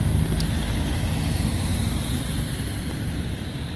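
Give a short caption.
Cars driving past on a city street.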